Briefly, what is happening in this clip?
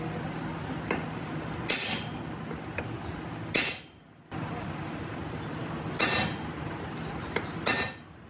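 Hammer tapping on the steel parts of a restored pipe wrench during reassembly: about ten sharp metallic taps with a brief ring, irregularly spaced and several in quick pairs.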